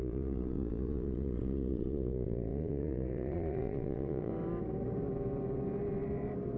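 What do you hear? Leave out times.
Sportbike engine running under way with wind noise, heard from the rider's seat.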